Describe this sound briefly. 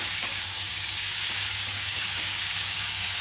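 Potato sticks and onion flower stalks sizzling steadily in hot oil in a karai (wok).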